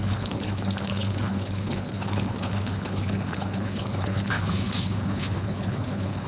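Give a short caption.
Thick mushroom sauce being poured and dripped over a plate of pork chop and rice, heard as soft drips and scattered faint clicks over a steady low hum.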